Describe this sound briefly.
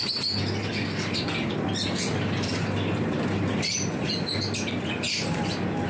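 A flock of caged finches chirping, with many short calls overlapping throughout, over a low steady hum.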